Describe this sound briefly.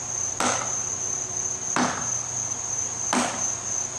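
An axe chopping into a fallen tree limb.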